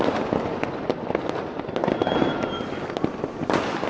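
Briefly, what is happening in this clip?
Fireworks display: aerial shells going off one after another with bangs and crackling.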